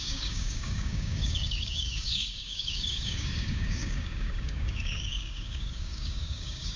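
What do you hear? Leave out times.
Electric go-kart driven hard on a smooth concrete track, heard from the kart itself: a steady low rumble of the chassis and air on the camera.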